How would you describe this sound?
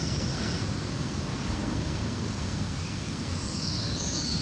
Soundscapes > Urban
INDUSTRIAL AMBIENT WIND kengwai cct
Ambient recording from an abandoned plant in the Charleroi region (25/5/25). Recorded by two Earsight standard Immersive Soundscapes microphones and a Sound Devices Mixpre6.